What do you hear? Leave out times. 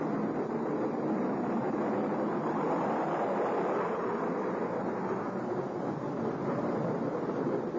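Baade 152 four-engined jet airliner's turbojets running at takeoff power as it runs down the runway and lifts off.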